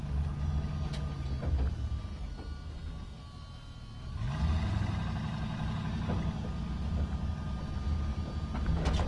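Truck driving through a parking structure, its engine rumbling with the echo of the enclosed space. The engine note falls away and quietens about two and a half to three and a half seconds in, then picks up again with a rising pitch about four and a half seconds in. A cluster of sharp knocks or clatters comes near the end and is the loudest moment.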